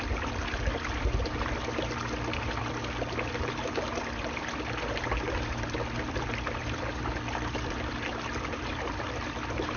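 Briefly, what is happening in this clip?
Water running steadily down an Angus Mackirk Mini Long Tom sluice, an even trickling wash with a faint steady hum underneath.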